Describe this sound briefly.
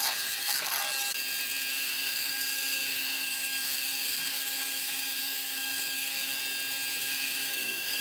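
Hollow-chisel mortiser running with a steady motor hum, its square chisel and inner auger bit boring into a wooden board to cut a mortise.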